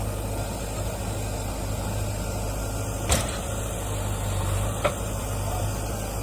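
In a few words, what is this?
backhoe loader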